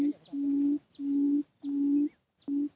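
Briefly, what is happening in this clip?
A buttonquail's low booming call.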